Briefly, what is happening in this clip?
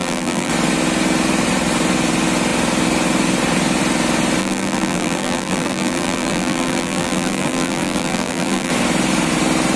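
Electric heat gun running steadily, its fan motor humming and blowing hot air into a motorcycle's front fork tube to heat it so the fork oil seal can be pulled out.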